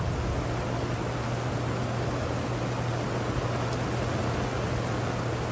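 Heavy rain pouring down, heard from beneath an RV awning: a steady, dense rush of falling water with a low hum underneath.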